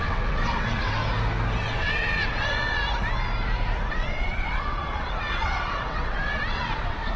Soundscapes > Urban
City of Ghent 3
Soundscape of the city of Ghent. December 2025. Recorded with Stogie microphones in a Zoom F3.
belgium, ambiance, city, gent